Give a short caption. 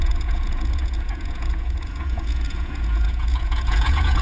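Off-road truck driving slowly over dirt tracks, heard from a camera mounted low on the door: a steady low rumble of engine and tyres.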